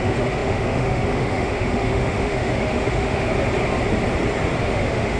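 Steady outdoor background noise: a continuous low rumble with hiss above it, with no distinct events.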